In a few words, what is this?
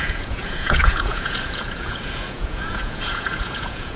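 kayak paddle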